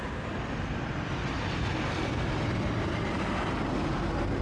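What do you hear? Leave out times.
Jet airliner engines at landing. An Airbus A320 rolls out on the runway.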